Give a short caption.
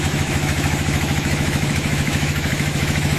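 Horizontal band sawmill running steadily, its blade cutting lengthwise through a teak log: a continuous machine drone with cutting hiss.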